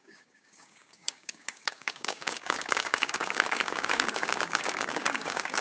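Audience applause: a few scattered claps about one and a half seconds in quickly build into steady clapping from a crowd.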